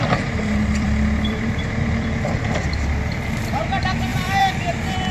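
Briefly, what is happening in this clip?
Diesel engine of a backhoe loader running steadily as it pushes soil with its front bucket.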